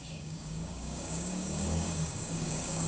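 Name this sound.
vehicle engine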